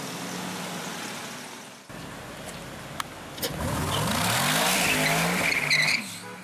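Mercedes-Benz SLR McLaren's supercharged V8 running steadily as the car drives by. After a cut, a sports car's engine revs hard and accelerates away, its pitch rising in several climbs; this is the loudest part, from about four to nearly six seconds in, before it fades off.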